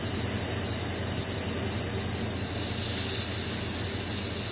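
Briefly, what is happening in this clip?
The Carbo 500 carbonator's bottle filler is filling an upside-down plastic bottle with carbonated water. There is a steady hiss of liquid and gas over a low machine hum.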